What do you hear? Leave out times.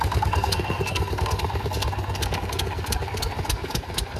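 Fieldmarshal Lister single-cylinder diesel engine running after a belt start, a fast steady chugging beat.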